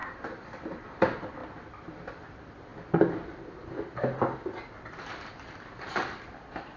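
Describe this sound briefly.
Cardboard boxes, paper manuals and small boxed accessories being handled and set down on a hard tabletop: irregular taps and knocks with short rustling slides of card and paper.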